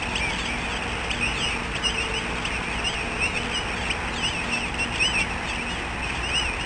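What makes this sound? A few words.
birds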